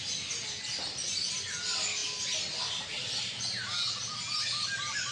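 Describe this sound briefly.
Many caged birds calling at once: a dense, overlapping chorus of high chirps and whistled calls.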